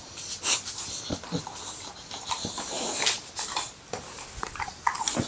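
English bulldog crunching a hard dog biscuit: a run of irregular crunches and clicks.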